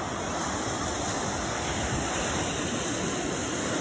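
Ocean surf rushing steadily on a beach, with wind on the microphone.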